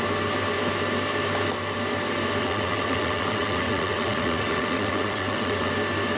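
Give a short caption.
Workshop power tool running steadily.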